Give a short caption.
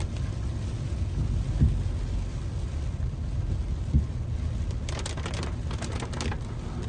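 Heavy rain pattering on a car's windshield and roof over the steady rumble of the car driving on a wet road.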